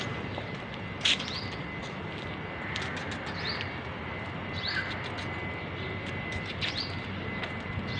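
Small birds chirping: short, high, hooked chirps every second or two, the loudest about a second in, over a steady outdoor background hiss with a faint steady high tone.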